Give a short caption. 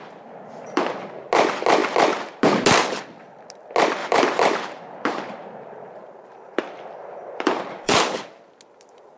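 Colt Competition 1911 pistol in 9mm firing a string of single shots of 124-grain full metal jacket ammunition.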